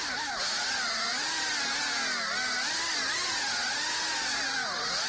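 GEPRC CineLog 35 3.5-inch ducted cinewhoop drone's motors and propellers whining. The pitch rises and dips constantly as the throttle changes.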